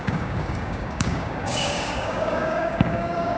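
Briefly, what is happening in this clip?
A jokgu ball being kicked and bouncing on the hard court during a rally, as a handful of sharp thuds.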